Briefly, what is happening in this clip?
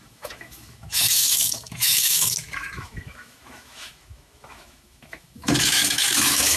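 A sink faucet runs in two short spurts of water.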